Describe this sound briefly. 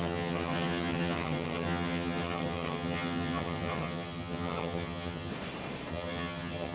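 A long JR Freight container train running through at speed.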